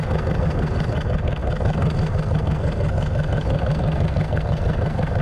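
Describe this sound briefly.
Fishing boat's diesel engine running steadily, a loud, even rapid-pulsing low rumble.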